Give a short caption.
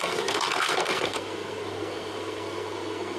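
Rapid, irregular clicking like keys being typed, over a steady low hum.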